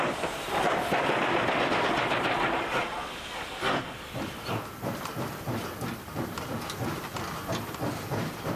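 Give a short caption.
China Railways JS class 2-8-2 steam locomotive heard from inside its cab.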